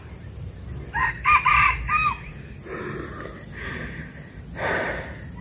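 A red junglefowl cock crowing once: a short crow of a few quick linked notes, about half a second in.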